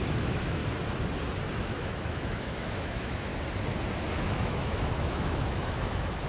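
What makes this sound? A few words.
ocean surf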